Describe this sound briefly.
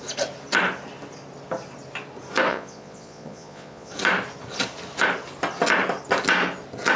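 Cleaver-style knife chopping carrots into rounds on a wooden cutting board.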